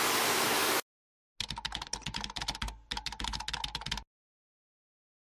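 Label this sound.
sound effect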